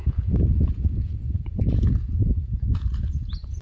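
Wind rumbling on the microphone of a hand-held camera carried outdoors, with a few heavier thumps about half a second and two seconds in.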